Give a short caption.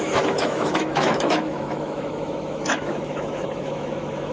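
JCB 3DX backhoe loader's diesel engine running steadily while the backhoe digs.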